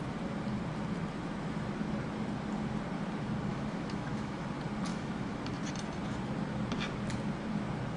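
Steady low mechanical hum with a wash of noise, with a few faint short clicks in the second half.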